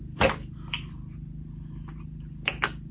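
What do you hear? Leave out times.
Light clicks and taps from handling a small green plastic lip mask jar.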